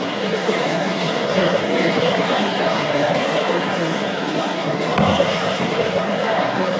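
Indistinct murmur of many people talking at once in a large, full legislative chamber, with a sharp knock about five seconds in and a fainter one near the end.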